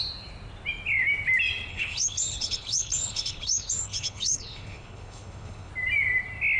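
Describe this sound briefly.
Songbirds singing.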